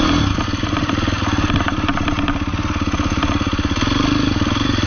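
Husqvarna FC350 four-stroke dirt bike engine running steadily at low speed, with a fast, even firing pulse and some light clatter.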